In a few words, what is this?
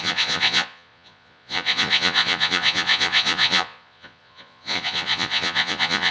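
fret sanding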